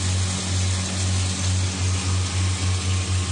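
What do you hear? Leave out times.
Bo'ron electric hammer-mill feed grinder running under load, milling maize into fine meal. A strong steady motor hum sits under a hiss of grain and meal blowing through the mill.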